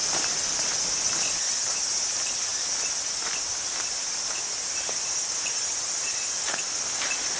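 A steady, high-pitched chorus of singing insects that starts just after the beginning. Under it are faint footsteps on a dirt track, about one a second.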